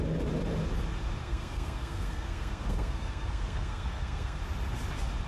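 Steady low rumble of background noise, with a faint low hum in the first second and a single click about three seconds in.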